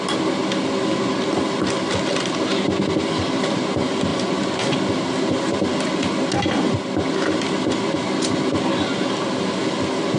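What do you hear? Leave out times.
A rolling pin rolling over bread dough on a silicone mat, with scattered sharp knocks and taps as it and other kitchen things are put down and handled, over a steady background hum.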